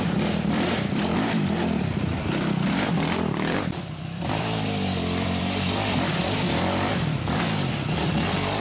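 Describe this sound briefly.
Racing quad (ATV) engines revving hard, the pitch rising and falling with each change of throttle.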